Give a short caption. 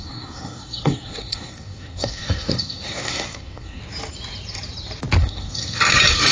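Hand tools working the dirt and forest debris of a trail: scattered small scrapes and knocks.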